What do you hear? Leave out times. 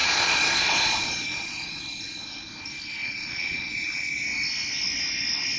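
Worx WG322 20V cordless chainsaw, with a brushed motor and 10-inch bar, starting up and cutting through a thick log.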